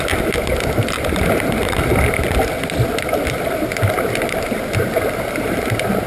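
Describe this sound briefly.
Underwater ambience recorded by a GoPro lodged in a coral on the sea floor: a steady wash of water noise with many scattered faint clicks.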